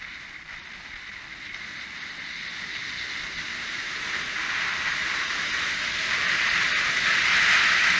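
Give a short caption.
Onboard sound of a Kawasaki Ninja parallel-twin sport bike at speed.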